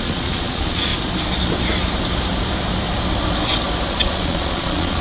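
Steady high-pitched chirring of insects, with a brief low hum just after the start and a few faint small clicks.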